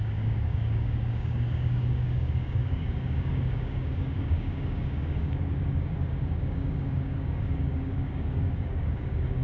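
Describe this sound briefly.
Steady low road rumble of a Tesla electric car driving through a road tunnel, heard inside the cabin with no engine note.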